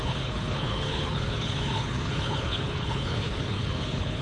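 Dense motorbike traffic: many scooter engines running together in a steady drone, recorded from a scooter moving in the jam.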